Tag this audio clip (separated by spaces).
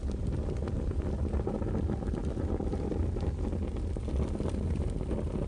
crackling fireplace crackle flame burning sparks fire chimney